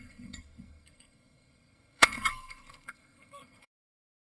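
A single shotgun blast about two seconds in, the shot smashing glass bottles, followed by glass fragments tinkling and clinking down for about a second and a half. The sound then cuts off suddenly. Before the blast, debris from a previous shot is still settling.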